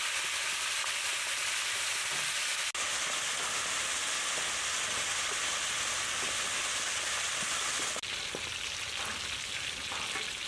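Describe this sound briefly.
Quail pieces deep-frying in hot oil in a wok.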